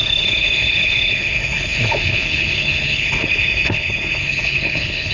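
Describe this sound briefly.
Night insects keep up a steady, shrill chorus of high trilling.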